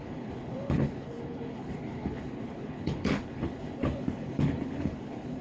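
Handling noise: a handful of sharp knocks and thumps as a towel is worked over carpet right beside the phone. The loudest comes about half a second in and another around three seconds in, with smaller taps in between.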